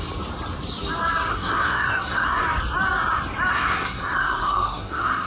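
Crow cawing faintly in a run of hoarse caws, about two a second, starting about a second in, with faint chirping of other small birds or insects behind it.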